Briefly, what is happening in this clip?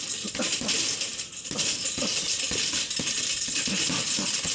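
Boxing gloves striking a double-end bag in quick, irregular punches and combinations, with a dense clinking rattle under the hits.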